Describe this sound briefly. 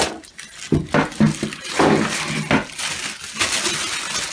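A tripod being unpacked from its cardboard box and clear plastic bag: the packaging rustles and crinkles.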